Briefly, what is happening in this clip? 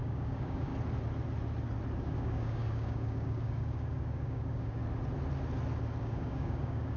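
Deep, steady drone of a 7200 hp Voith Schneider tugboat's diesel engines working at about half power, with the rush of the propeller wash churning the water behind it.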